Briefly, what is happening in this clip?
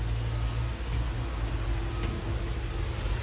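Heavy diesel engines of excavators and a dump truck running with a steady low rumble.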